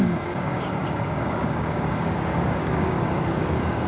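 Honda CD-70 motorcycle's small single-cylinder four-stroke engine running on the move, mixed with wind and road noise at a chin-mounted phone, with a brief drop in pitch at the start.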